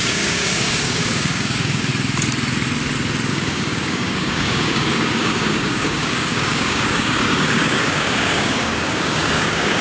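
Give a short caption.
Road traffic: cars, pickup trucks and motorbikes driving past.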